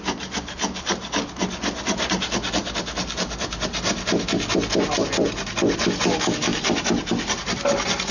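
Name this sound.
hand saw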